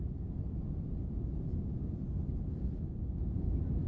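Airbus A320 jet engines and airflow heard inside the passenger cabin as a steady low rumble, in the climb after takeoff.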